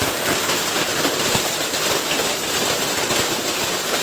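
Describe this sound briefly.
Hailstorm: hail and heavy rain falling on pavement and parked motorbikes, a dense steady hiss full of small hits.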